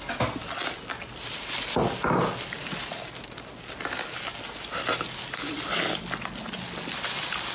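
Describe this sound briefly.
Close-up eating sounds as meat is bitten and torn from a roasted rib bone: chewing, smacking and wet mouth clicks, with disposable plastic gloves crinkling. The clicks come irregularly, with a few louder snaps later on.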